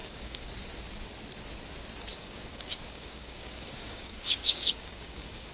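Eurasian tree sparrows feeding on scattered seed: two short, high trilled calls, about half a second and four seconds in, and a quick run of sharp ticks just after the second, over faint scattered pecking clicks.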